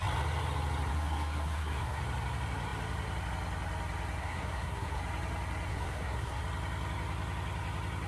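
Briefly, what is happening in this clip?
Bugatti Veyron's 8.0-litre W16 engine starting: a brief rising starter whine.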